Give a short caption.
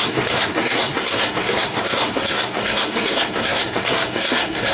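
Old single-cylinder diesel engine running.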